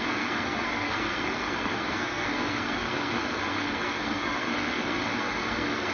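Steady, even background hiss of room noise, with no distinct sound standing out.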